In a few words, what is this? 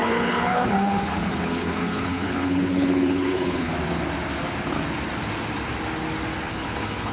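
vehicle engine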